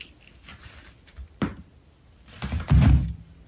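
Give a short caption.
A cat pouncing and scrabbling on a rug, batting at a feather toy: a few short scuffs and soft thumps.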